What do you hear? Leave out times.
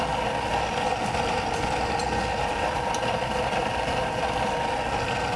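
A kitchen machine gives a steady, unbroken drone. A few faint clicks come from metal tongs against a frying pan.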